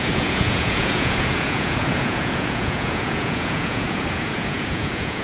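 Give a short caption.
Ocean surf breaking and washing over rocks at the foot of a sea cliff.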